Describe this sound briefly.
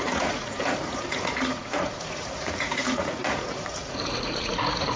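Many small balls rolling and clattering down a perforated marble-run track, a dense rattle of clicks over a low rolling rumble.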